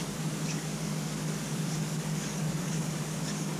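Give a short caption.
A steady low hum with faint, scattered high ticks.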